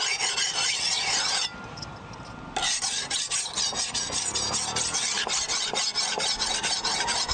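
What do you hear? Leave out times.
Leaf-spring steel cleaver blade being honed on a wet whetstone: rapid back-and-forth scraping strokes.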